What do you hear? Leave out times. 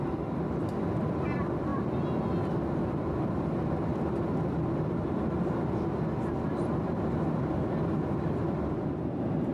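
Steady cabin noise of a Boeing 737-800 in flight: an even, low rumble of engines and airflow around the fuselage.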